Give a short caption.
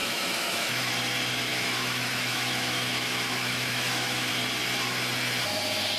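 Fadal VMC 15 vertical machining center running its spindle and cutting a steel knife blade with a small end mill.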